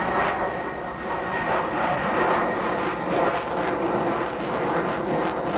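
Jet noise from a Sukhoi Su-37 fighter's twin turbofan engines as it manoeuvres overhead, a broad rushing sound. It eases about a second in, then wavers up and down.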